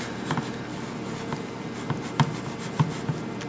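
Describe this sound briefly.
Frosting being stirred in a plastic bowl: soft scraping and rubbing with scattered light clicks and taps of the utensil against the bowl.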